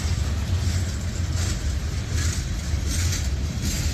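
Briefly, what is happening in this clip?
Covered hopper cars of a mixed freight train rolling past close by: a steady low rumble of steel wheels on rail.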